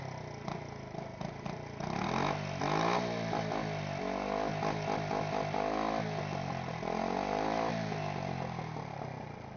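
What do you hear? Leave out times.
Honda Monkey's single-cylinder four-stroke engine revving through its exhaust.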